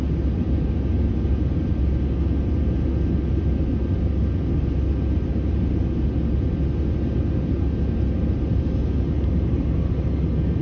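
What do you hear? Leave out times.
Steady low rumble of an airliner's jet engines and rushing airflow, heard inside the cabin during the climb after take-off, with a few faint steady tones above it.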